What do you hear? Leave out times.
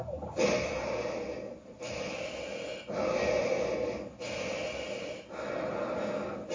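Heavy, rhythmic breathing from a film soundtrack.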